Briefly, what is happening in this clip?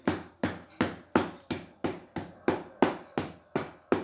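Repeated knocks of a piece of wood tamping half-damp clay packed around an upturned plastic pot used as a mold.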